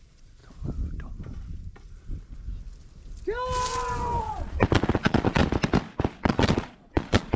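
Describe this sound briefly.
Flock of sandhill cranes calling overhead, their rolling, rattling calls repeated again and again over the low rumble of wind on the microphone.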